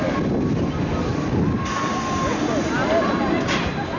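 Indistinct distant voices over a steady low rumbling noise.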